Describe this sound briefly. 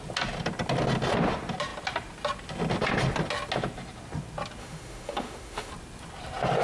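Irregular plastic clicks, knocks and cable rustling as an Ethernet cable and power lead are plugged into a Eufy HomeBase 2 and the unit is handled and set down on a shelf.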